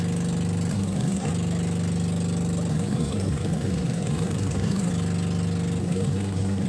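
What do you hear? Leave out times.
Outrigger boat's engine running steadily under way: a loud, constant drone with a strong low hum that holds one pitch throughout.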